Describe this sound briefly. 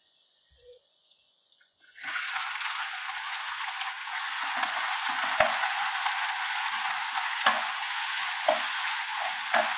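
Oil in a pan with a faint sizzle of cumin seeds.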